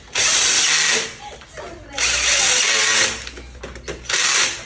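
Cordless 12V drill-driver whirring in three short bursts as it runs in the busbar terminal screws on a row of MCB circuit breakers. The first two bursts last about a second each and the last, near the end, is shorter.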